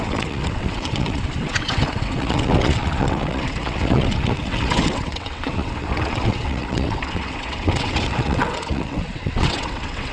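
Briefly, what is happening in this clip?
Mountain bike riding down a dirt singletrack: tyres rolling over dirt and loose rock.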